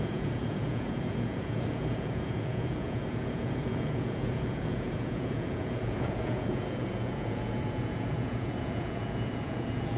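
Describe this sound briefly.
Taipei Metro C321 train with GTO-VVVF traction running between stations, heard from inside the car: a steady rumble of wheels and running gear with a thin high whine from the traction equipment.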